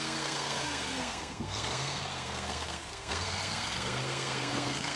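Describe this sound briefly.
1973 Toyota FJ40 Land Cruiser's straight-six petrol engine revving up and down again and again as it spins donuts in snow, its pitch rising and falling in long swells over a steady hiss.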